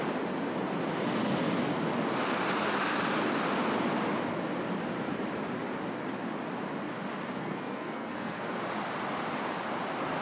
Wind, winter, strong, trees, cold, 08
Cold winter wind blowing, gust, conifer trees (2008). Zoom H2 internal mics.
cold, gusts, tree, wind, winter